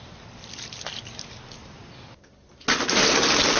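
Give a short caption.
Gunge splattering down onto a person's head.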